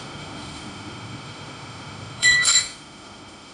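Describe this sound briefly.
Spoon clinking against a ceramic bowl while stirring a thick gram-flour batter.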